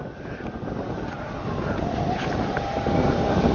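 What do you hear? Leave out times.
Street traffic.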